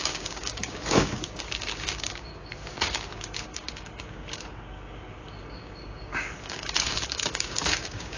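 Clear plastic zip bag crinkling and crackling as it is handled, with scattered small clicks. There is one louder thump about a second in.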